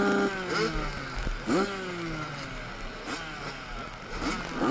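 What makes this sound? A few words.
motorcycle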